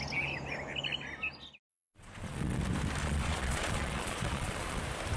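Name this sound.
birds and rain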